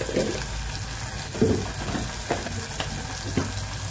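Green chillies frying in hot oil, with a steady sizzle and a few short pops scattered through it.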